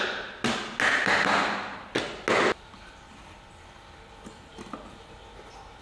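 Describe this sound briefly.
Wooden block tapped down onto the half-lap joints of a pine kumiko lattice, seating the notched strips into each other.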